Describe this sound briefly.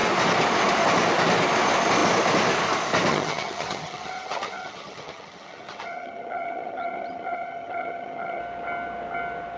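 JR West 227 series electric multiple unit approaching up a steep grade, its wheels clicking over rail joints.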